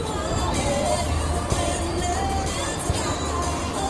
public swimming pool, st. gallen
the last day of the season at the public swimming pool.
recorded aug 31st, 2008.